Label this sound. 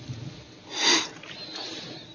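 sniff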